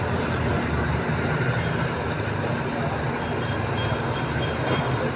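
Steady street din, mostly a low rumble of passing traffic.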